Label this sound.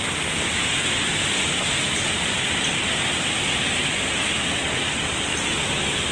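ambience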